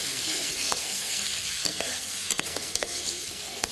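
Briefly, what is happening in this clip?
Pork and liver sizzling as they fry in a large stainless steel pot, stirred with a metal slotted spoon that clicks and scrapes against the pot several times.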